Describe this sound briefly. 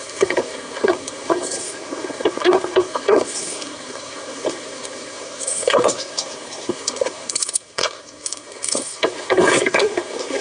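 Irregular clicks, knocks and scraping of hardwood strips and clamps being handled during a cutting-board glue-up, over a steady background hum.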